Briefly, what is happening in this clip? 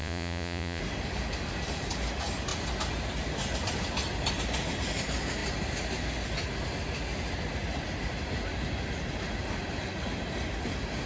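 Freight train's hopper and tank cars rolling past: a loud, steady rumble of steel wheels on rail with clickety-clack.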